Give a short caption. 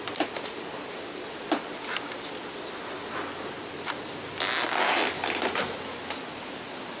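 Soft clicks and rustles of a cat nosing and rubbing against the camera at close range.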